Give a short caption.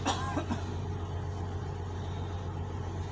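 An engine running at a steady idle, with a low, even hum.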